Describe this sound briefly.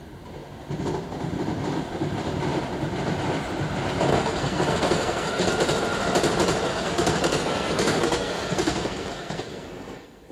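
Marine Liner five-car electric train (JR Shikoku 5000 series coupled to a JR West 223-5000 series) running through a station without stopping. Its wheels clack over the rail joints in a quick run of clicks as it passes.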